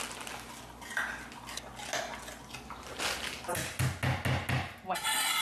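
Kitchen knife chopping on a cutting board: scattered knocks and clinks, then a quick run of about five chops around three and a half seconds in, followed by a brief rustle near the end.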